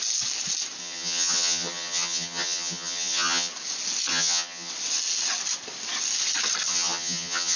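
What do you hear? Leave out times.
High-pressure garden hose jet hissing and spattering on brick paving while a Patterdale terrier growls and snaps at the water.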